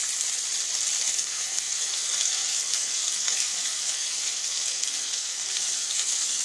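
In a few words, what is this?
frying food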